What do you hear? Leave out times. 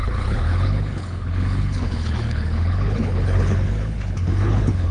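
Off-road 4x4 engine running at low revs, the revs rising and falling as it crawls over rocks, with a couple of sharp knocks.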